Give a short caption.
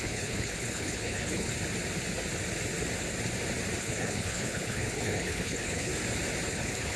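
Steady, even outdoor rushing noise with no distinct events.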